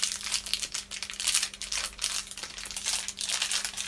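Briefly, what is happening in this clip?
A shiny plastic LOL Surprise blind bag crinkling and crackling as it is handled and pulled open by hand.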